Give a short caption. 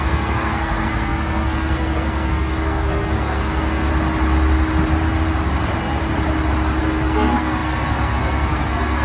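Street and construction-site engine noise: a steady low engine hum with held tones that drift slightly in pitch, typical of idling diesel vehicles or site machinery.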